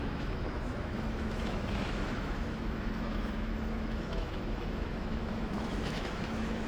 Graz, Hauptbahnhof - station walking
walking around Graz main station at Friday night
(Sony PCM D50, Primo EM172)
Graz, Austria, 31 January 2020